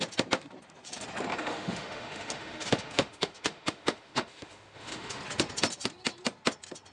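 Sharp hammer-like knocks in quick runs of several blows, about three a second, with people talking between the runs.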